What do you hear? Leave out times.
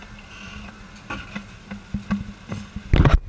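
Handling noise from an action camera being picked up off the ground.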